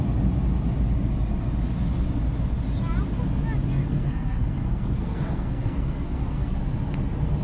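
Steady, loud low rumble of road and wind noise inside a car moving at highway speed, with faint voices in the middle.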